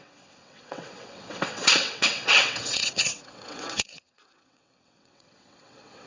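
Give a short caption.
Handling noises at a small Briggs & Stratton mower engine that is not running.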